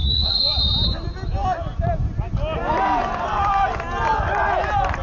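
A referee's whistle blown once for a set-piece free kick: a single shrill blast that rises in pitch and lasts about a second and a half. It is followed a couple of seconds later by players shouting on the pitch, with wind rumbling on the microphone.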